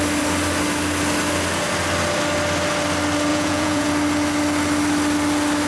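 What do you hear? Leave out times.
Cummins QSB7-G3 six-cylinder diesel engine of a 100 kW generator set running at constant governed speed: a steady engine drone with a thin high whine over it.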